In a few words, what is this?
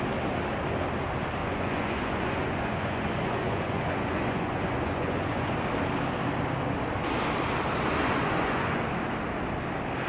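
waves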